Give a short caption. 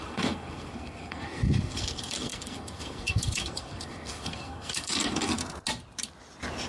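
Hand work on greenhouse glazing: scattered light clicks and knocks of small parts and tools.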